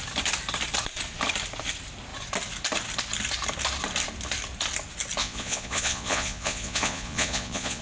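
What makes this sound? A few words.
sand tamping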